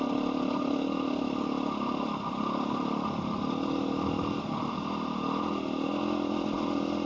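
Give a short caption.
Dirt bike engine being ridden on a rocky trail, its pitch rising and falling with the throttle and briefly dipping a few times.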